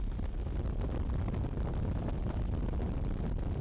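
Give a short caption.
Loud steady drone of an aircraft engine and rushing air heard from on board in flight, swelling briefly a few times.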